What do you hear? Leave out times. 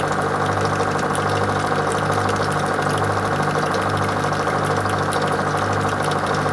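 A small machine humming steadily, its low note throbbing slowly and regularly.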